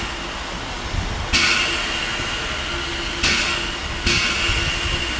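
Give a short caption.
Exhaust beats of the ČSD class 310 steam tank locomotive 310 093 working slowly.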